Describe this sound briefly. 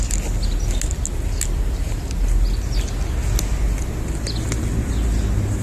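A cat licking cloth: short, irregular rasping clicks, scattered unevenly, over a continuous low rumble.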